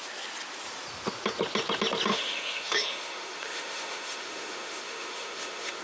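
Metal clinks and knocks from a Toyota three-cylinder engine's crankshaft and connecting rods being rocked and lifted in the bare block: a quick run of about eight clicks, then one louder knock. The crankshaft is still held fairly tight by its main bearing caps.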